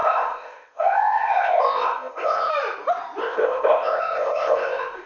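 A man laughing loudly and hysterically: a short burst, then from about a second in a run of high-pitched, rising-and-falling whoops, about two a second, that trail off near the end.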